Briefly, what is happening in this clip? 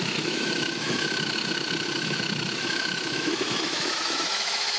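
Homemade apple scratter running under power, its cutter grinding a hopper-load of apples into pulp, with a steady hum whose pitch wavers slightly under load.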